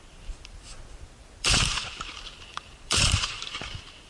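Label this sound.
shotgun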